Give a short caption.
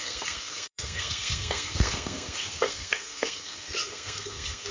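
Chopped tomatoes and onions sizzling in hot oil in an open pressure cooker, softening as they sauté. A wooden spatula stirs them, with scattered clicks and scrapes against the pot.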